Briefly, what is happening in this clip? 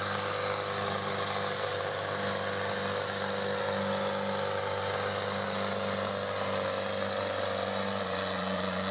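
Pulling tractor's engine running hard and steady under full load as it drags the weight sled down the track on a full pull.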